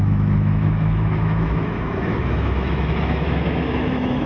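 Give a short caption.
Road traffic going by.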